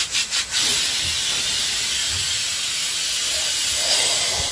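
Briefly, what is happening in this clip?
Compressed air hissing from a paint spray gun on an air hose: a few short trigger bursts.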